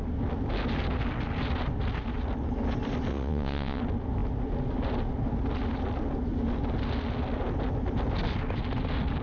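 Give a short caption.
Wind buffeting a helmet- or bike-mounted GoPro Hero 8's microphone while riding a mountain bike at speed, mixed with a steady rumble of the tyres on asphalt.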